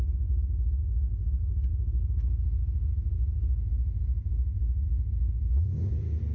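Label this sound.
car engine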